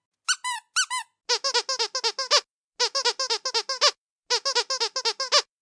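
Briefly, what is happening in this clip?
Squeaky dog toy being squeezed.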